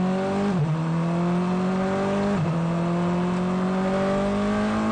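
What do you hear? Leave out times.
In-car sound of an FIA Formula Two car's turbocharged 1.8-litre four-cylinder engine at racing speed.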